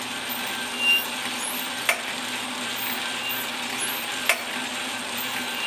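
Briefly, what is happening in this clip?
Toy steam engine driving belt-powered tin workshop models.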